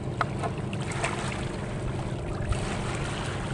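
A knife scraping scales off small fish on a wooden board, giving a few light scrapes and clicks, over a steady low outdoor rumble of wind and sea.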